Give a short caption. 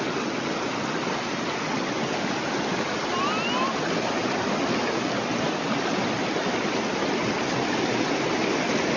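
A creek running high and muddy, rushing over rocks in rapids.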